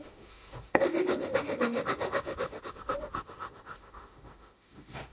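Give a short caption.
Coloured pencil shading on paper in quick back-and-forth strokes: a rapid dry scratching that pauses briefly a few times.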